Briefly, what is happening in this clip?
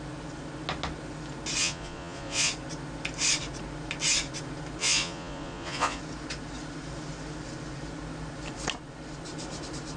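A wood and resin ring being hand-sanded.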